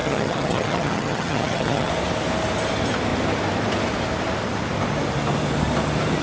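Steady wash of ocean surf and wind with the low hum of an engine running underneath; the engine's pitch shifts about four and a half seconds in.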